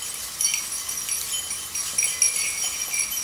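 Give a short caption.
Small bell jingling on and off, light metallic ringing that comes and goes as a hound moves through the undergrowth.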